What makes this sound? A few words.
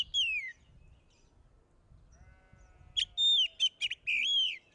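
songbird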